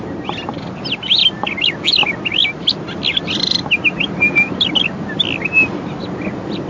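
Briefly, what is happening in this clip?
Eastern clapper lark singing a fast, varied run of short whistled and chirping notes with quick rising and falling slurs, mimicking other birds rather than giving its usual flight-display whistle.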